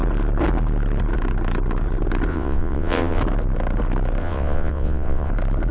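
ATV engine running very loud and steady while riding over a rough dirt trail, with rattling and one sharp knock about three seconds in.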